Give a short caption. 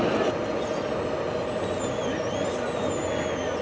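Radio-controlled hydraulic excavator working, its hydraulic pump running with a steady hum and faint whines that rise and fall as the boom and bucket move.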